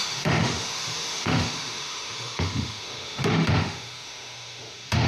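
Wooden overhead cabinet doors knocking and bumping under a hand, about six sharp knocks at uneven spacing, two in quick succession about halfway through.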